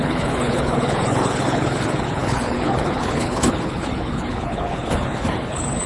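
Steady traffic noise from cars and buses on a busy city road, with a sharp click about three and a half seconds in and a thin high whine near the end.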